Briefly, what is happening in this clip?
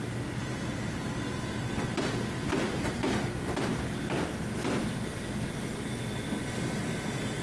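Steady ventilation hum.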